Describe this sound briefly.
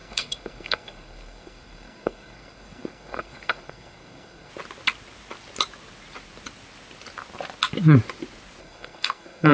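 Tangy sugar-coated wine gum being chewed in the mouth: faint, scattered sticky clicks.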